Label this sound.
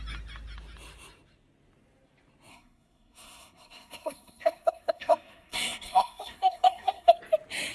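laughter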